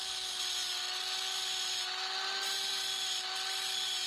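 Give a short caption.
Electric angle grinder with a cutting disc switched on, spinning up to a steady whine and grinding into a stainless steel rod to cut the barb of a homemade fishing hook; the pitch sags a little a few times under load.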